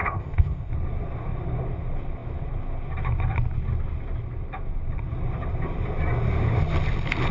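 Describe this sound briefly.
1995 Jeep Wrangler YJ's engine running as it drives a dirt trail, heard muffled through a GoPro's waterproof housing.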